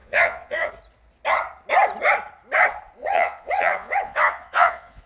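A dog barking over and over: about a dozen short barks, some in quick pairs.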